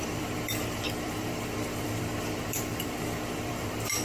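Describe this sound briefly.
Someone eating fried lobster: soft, wet chewing with a few sharp clicks.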